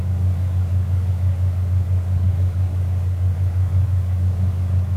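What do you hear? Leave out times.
A steady low machine hum runs on unchanged.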